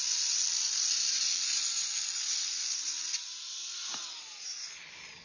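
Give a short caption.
Corded 4 1/2-inch angle grinder with a Norton diamond masonry blade cutting through a concrete paver cap: a steady high grinding hiss over the motor's whine.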